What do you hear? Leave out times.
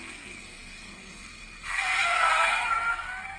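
A car on a skid pad, heard at a distance.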